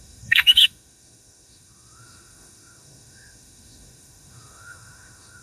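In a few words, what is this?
bulbul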